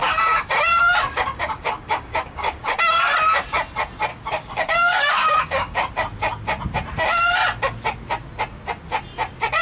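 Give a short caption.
Chickens clucking.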